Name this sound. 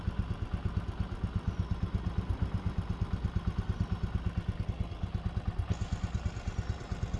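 motorcycle engine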